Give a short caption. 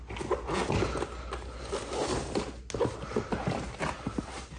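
Irregular rustling and soft knocks of clothes and bags being handled and pulled out of an opened suitcase.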